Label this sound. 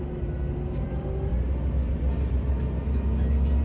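bus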